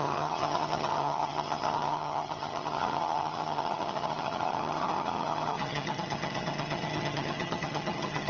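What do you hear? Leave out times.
A few sharp clicks.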